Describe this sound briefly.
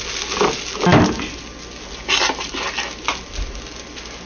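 Food sizzling in hot cooking oil.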